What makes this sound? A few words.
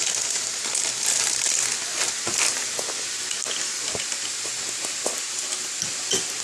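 plastic bag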